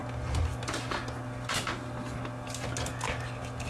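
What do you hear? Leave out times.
Irregular plastic clicks, taps and short scrapes of hands handling and prying at a JVC camcorder's plastic viewfinder housing, with a faint steady low hum underneath.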